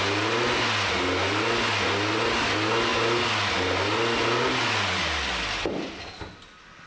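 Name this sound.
car engine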